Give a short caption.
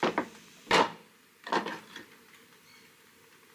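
Small plastic and metal parts and hand tools handled on a ribbed plastic truck-bed liner: scattered clicks and knocks in clusters.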